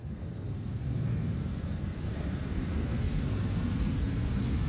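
Steady low rumble with a hiss over it, outdoor background noise with no distinct strike or click.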